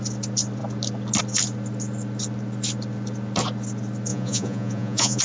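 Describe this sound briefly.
Folded 80 g printer-paper origami pieces rustling and clicking as they are pushed one by one into the rows of a 3D origami model by hand: faint, irregular scratches and ticks, a few a little louder, over a steady low hum.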